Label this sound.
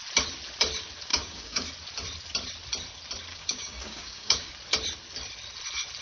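crackling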